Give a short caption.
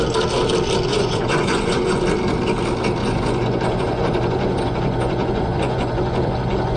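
Benchtop drill press running with a steady hum, its bit drilling holes through small metal brackets.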